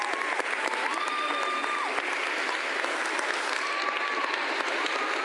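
Theatre audience applauding steadily, a dense unbroken clapping, with a few long held calls from the crowd above it.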